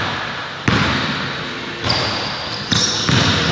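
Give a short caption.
Basketball bouncing on an indoor gym floor at an irregular pace, about six bounces, each echoing in the big hall, with short high-pitched sneaker squeaks in between.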